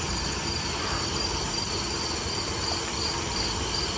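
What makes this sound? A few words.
cricket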